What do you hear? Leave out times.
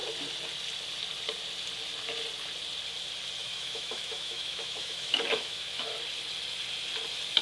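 Flour-coated sandwich crackers frying in hot oil in a pan: a steady sizzle with a few sharp pops scattered through it.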